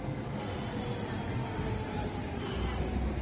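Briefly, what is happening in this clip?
Docklands Light Railway train pulling into the platform and slowing, a steady rumble with a faint whine that falls in pitch as it slows.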